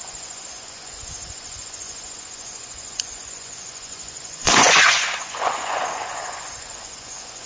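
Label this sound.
revolver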